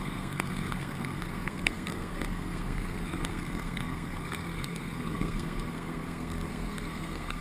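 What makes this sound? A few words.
dirt bike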